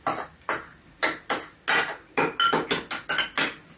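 A spoon clicking against a small ceramic bowl as an egg-white mixture is beaten by hand, about three uneven clicks a second.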